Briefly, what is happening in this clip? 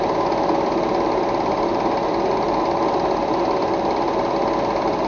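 16mm film projector running steadily.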